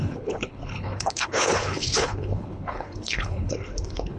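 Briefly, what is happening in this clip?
Close-miked slurping of saucy black instant noodles drawn in with chopsticks, alternating with wet chewing in a run of short, quick slurps and bites.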